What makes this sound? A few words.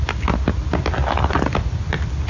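footsteps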